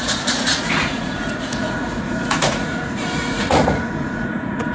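Vari*Lite VL4 moving head running its power-up self-test: a steady motor whir with faint tones as the head pans and tilts, broken by three clicks, the loudest about three and a half seconds in.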